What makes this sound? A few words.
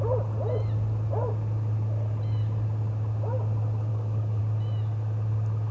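bird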